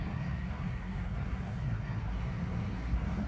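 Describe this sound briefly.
Loaded coal hopper cars rolling past, a steady low rumble of steel wheels on rail, with road traffic passing in the foreground.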